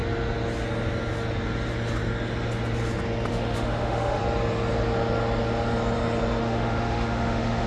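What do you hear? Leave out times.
A steady mechanical hum with several held tones over a noise bed, like motor traffic.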